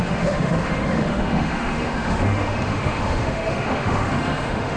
High Cross, Truro Cathedral, Truro, Cornwall, UK - St. Piran's Day Celebration
Recorded on Falmouth University Field Trip with students from Stage 2 'Phonographies' module:
Soundfield SPS200 recorded to Tascam DR-680, stereo decode